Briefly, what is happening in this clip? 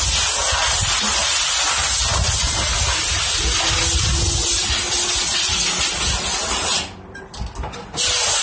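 Aerosol spray-paint can hissing as paint is sprayed on, in long bursts broken by a few short pauses.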